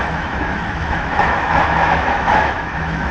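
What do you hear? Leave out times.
Train running along the track, heard from on board at the front: a continuous running noise with a steady hum underneath.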